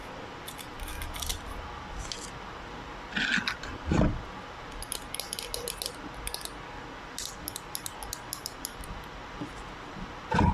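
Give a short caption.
Small plastic bags of foam beads and sprinkles, and paper inserts, crinkling and rustling as they are handled over a box of shredded paper. Several louder knocks stand out among the crackling.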